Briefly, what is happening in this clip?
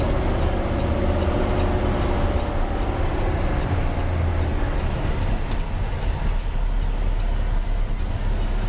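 Heavy Peterbilt 389 rotator tow truck driving at road speed, heard from inside the cab: a steady low diesel rumble with road noise.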